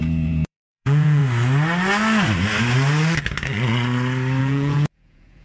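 Hyundai i20 R5 rally car's 1.6-litre turbocharged four-cylinder engine held at high revs, then, after a short break, running hard with the revs dipping and climbing again several times. It cuts off abruptly about four and a half seconds in, leaving only low background noise.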